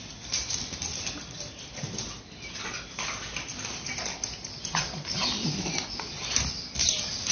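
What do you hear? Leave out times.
A dog moving about on a tiled floor: a busy run of quick clicks and scuffles.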